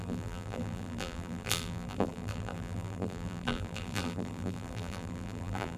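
Phillips screwdriver tightening a small nut-and-bolt screw that holds a handle onto a glass jug: scattered sharp clicks and ticks at an uneven pace as the screw turns and the parts shift.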